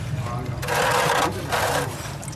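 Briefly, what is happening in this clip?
Used engine oil draining from a car's sump and loosened oil filter, trickling and splashing into a metal drain tray.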